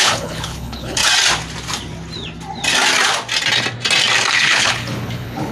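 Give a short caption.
Steel shovel scraping across a concrete surface as wet concrete mix is scooped up into a bucket.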